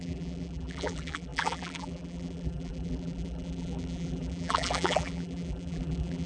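Water splashing and sloshing in a shallow rock tide pool: two short splashes about half a second in and a third about four and a half seconds in, over a steady low rumble.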